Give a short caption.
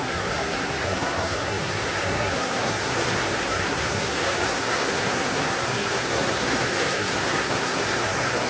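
Steady rushing of a shallow river running over a stony bed.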